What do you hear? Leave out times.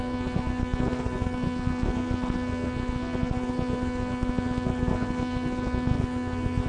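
Steady electrical hum with a constant crackle of noise, picked up by a webcam's built-in microphone.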